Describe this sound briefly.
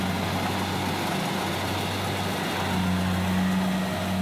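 Kubota DC70 rice combine harvester running under load as it cuts and threshes: a steady diesel engine drone with a mechanical rushing over it. It grows louder as the machine comes close and passes.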